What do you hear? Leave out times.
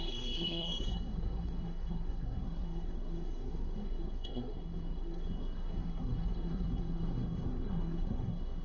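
Roadside traffic noise: a steady rumble of vehicle engines.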